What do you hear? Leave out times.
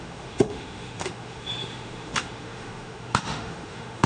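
Heavy butcher's cleaver chopping goat meat and rib bone on a wooden chopping block.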